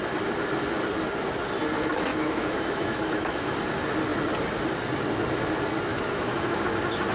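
Delta 3D printer running mid-print: stepper motors and cooling fan give a steady whirring hum with a few held tones, broken by two sharp ticks about two and three and a half seconds in.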